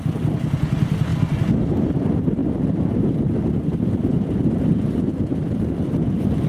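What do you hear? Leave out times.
Engine of a two-wheel walking tractor (motoculteur) running steadily with a fast, even beat.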